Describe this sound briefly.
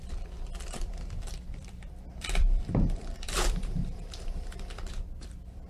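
Foil trading-card pack being torn open and its wrapper crinkled.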